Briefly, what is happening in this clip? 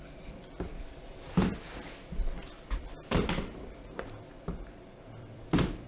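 Partly filled plastic water bottle being flipped onto a hardwood floor.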